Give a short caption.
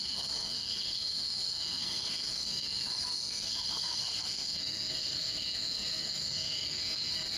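Insects chirring in chorus.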